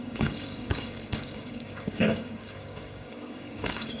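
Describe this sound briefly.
Cats tussling: a handful of short, sudden sounds with one brief cry.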